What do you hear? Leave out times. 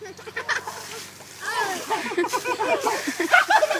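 Ice water splashing down from a tipped bucket over two people.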